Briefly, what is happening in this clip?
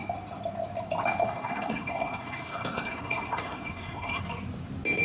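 A thin rod stirring muddy water in a glass jar, ticking and clinking against the glass so that the jar rings faintly.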